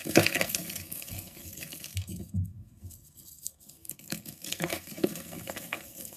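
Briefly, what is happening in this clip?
Crunchy reformed gym-chalk blocks crushed and crumbled by hand: dry crunching and crackling in irregular bursts with short pauses between squeezes, and loose powder and crumbs pattering down.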